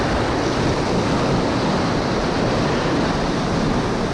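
Waves breaking and washing through shallow surf, a loud continuous rush, with wind rumbling on the microphone.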